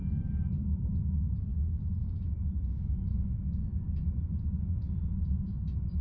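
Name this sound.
engine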